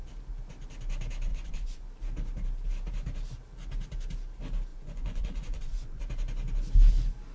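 Paper blending stump (tortillon) rubbing graphite across a small paper tile in short, faint strokes. A soft low thump about six and a half seconds in.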